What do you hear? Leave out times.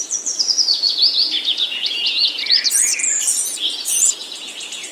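Several small birds singing and chirping together: a dense, high-pitched twittering of warbling phrases and sharp chip notes.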